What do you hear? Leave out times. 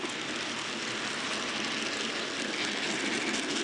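OO-gauge model goods train running on the track: a steady rumble and rattle of wagons on the rails.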